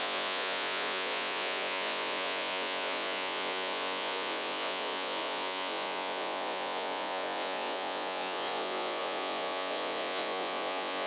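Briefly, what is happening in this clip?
A small waterfall pouring into a pool.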